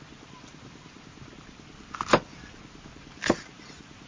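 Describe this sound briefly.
Cleaver chopping green bell peppers on a thick round wooden chopping board.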